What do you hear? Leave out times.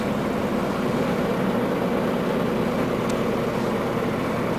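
Scania N94UA articulated city bus heard from inside the passenger cabin while under way.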